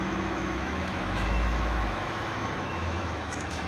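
Steady low background rumble and hum, swelling into a louder low rumble for about a second early in the middle. Near the end come a few short, faint scratches of chalk being drawn on concrete.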